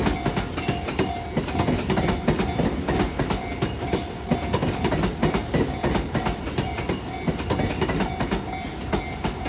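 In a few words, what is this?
train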